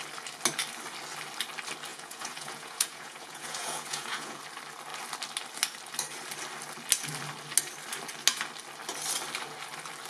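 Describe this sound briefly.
A metal spatula stirs crab pieces and grated coconut in a metal kadai, scraping and clicking irregularly against the pan over a steady sizzle of frying.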